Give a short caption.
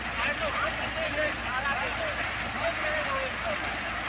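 Groundnut thresher running at a steady speed with a continuous low drone while groundnut plants are fed into its hopper.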